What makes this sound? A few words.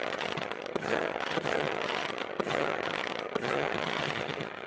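fireworks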